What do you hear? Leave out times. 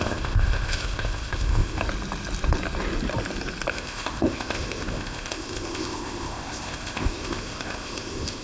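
Crumbed squid deep-frying in a small pot of hot oil, the oil sizzling and crackling steadily.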